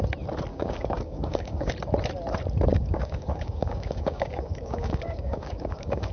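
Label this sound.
footsteps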